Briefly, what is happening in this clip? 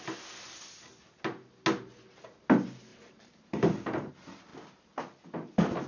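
Charcoal poured from a scoop into a brick forge trough.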